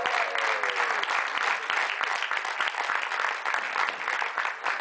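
Crowd applauding steadily for a trophy presentation, thinning out near the end. A long held note that falls slightly sounds over the clapping and stops about a second in.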